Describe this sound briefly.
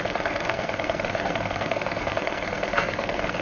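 Homemade generator, a small 12-watt DC motor spinning a desert-cooler water-pump motor, running with a steady hum and faint whine. It is working under the load of a phone charger plugged into its output, which the builder says has brought its sound down.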